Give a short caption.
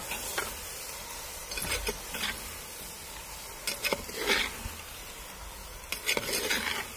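Potato wedges and greens being stirred and turned in a clay cooking pot with a perforated skimmer ladle.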